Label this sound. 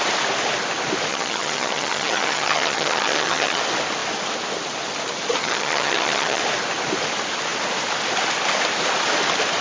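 ocean waves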